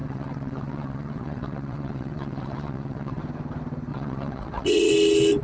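Royal Enfield Bullet single-cylinder engine running steadily at cruising speed, then one loud horn blast lasting under a second about four and a half seconds in.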